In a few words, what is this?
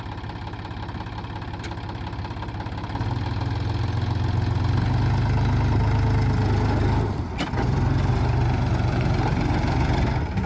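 tractor engine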